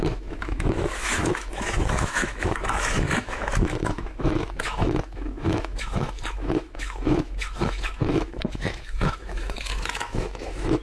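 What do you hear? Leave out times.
Shaved ice being bitten and crunched in the mouth: a steady stream of crisp crunches, mouthful after mouthful.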